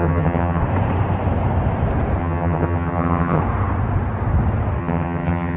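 Steady distant rumble of vehicles and engines, with a low even hum underneath.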